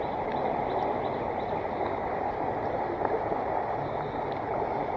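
Steady, faint rush of flowing creek water, with a few faint ticks over it.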